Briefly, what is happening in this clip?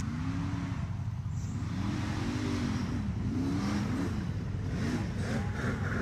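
Off-road race buggy engine revving hard, its pitch rising and falling in quick repeated surges, over a steady low engine drone.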